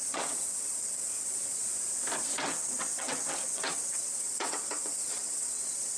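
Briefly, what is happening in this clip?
Cicadas droning steadily in a high, even hiss, with a few sharp clicks and knocks of tableware and chopsticks at the table.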